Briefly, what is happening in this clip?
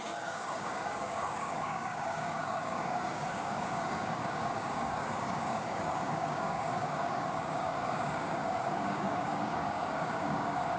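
LNER A4 Pacific steam locomotive 60007 Sir Nigel Gresley running slowly into a station with its train, with a steady rolling of wheels on rail.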